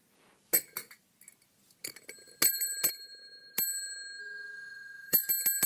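A bell rung many times. There are a few light knocks first, then single rings about two and a half, three and four seconds in, each ringing on and fading slowly, and a quick run of rings near the end.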